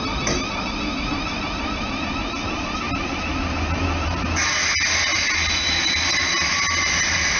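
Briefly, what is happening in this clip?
Southeastern Networker electric train pulling into the curved platform: a faint electric whine and three short knocks.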